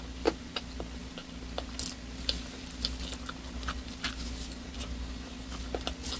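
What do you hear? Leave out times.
Close-miked chewing and mouth sounds of a person eating chicken hamonado (sweet braised chicken) by hand, with irregular sharp wet clicks. A steady low hum runs underneath.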